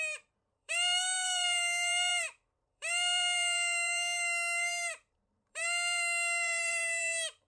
Sound effects > Objects / House appliances
HORNCele-Blue Snowball Microphone, CU Predator Call or High Pitched Party Horn Nicholas Judy TDC
A predator call or a high-pitched party horn.